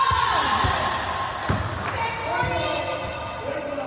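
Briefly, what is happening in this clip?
Basketball bouncing on a hardwood gym floor during live play, with players' voices calling out, echoing in a large indoor hall.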